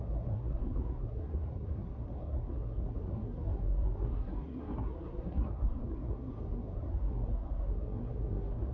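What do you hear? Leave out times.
Steady low road and engine noise inside a moving car.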